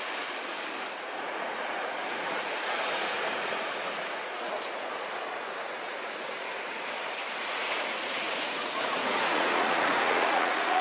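Sea surf breaking and washing over a flat rock shore: a continuous rush of white water that swells louder near the end.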